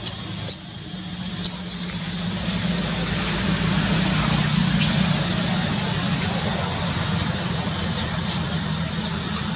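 Steady low engine hum from a motor vehicle running nearby, with short high chirps and clicks scattered over it.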